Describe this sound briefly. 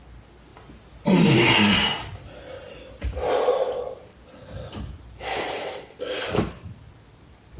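A man's heavy effortful breathing during weighted pull-ups.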